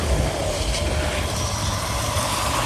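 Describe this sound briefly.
Volvo XC70 D4's five-cylinder diesel engine running under load, its pitch rising and falling as it revs, with a steady low rumble underneath.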